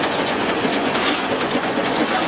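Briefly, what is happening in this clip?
Steam locomotive Bello running with a train, with a steady rhythm of short beats and steam hissing throughout.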